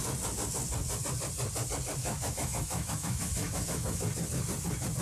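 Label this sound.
train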